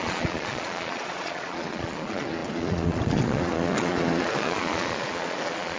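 Shallow seawater sloshing and splashing as a hand gropes among rocks and seaweed in a tide pool, with wind buffeting the microphone. The splashing swells about three seconds in and eases off after four and a half.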